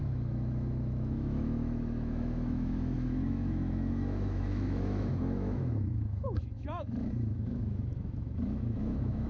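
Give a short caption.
Four-wheeler (ATV) engine running hard under the rider, its pitch rising and falling over and over as the throttle is opened and eased off through the turns.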